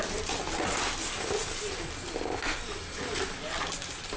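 Hands opening a trading-card box and pulling out its wrapped packs: cardboard and pack wrappers rustling and scraping, with sharp crackles about a second in and again past the middle.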